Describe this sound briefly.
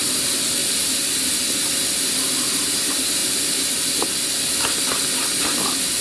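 2011 Haas VF-5SS CNC vertical mill making axis moves under power: servo motors whining up and down in pitch as the head and table traverse, over a steady hiss.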